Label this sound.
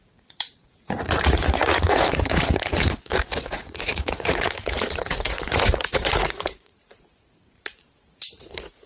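plastic bag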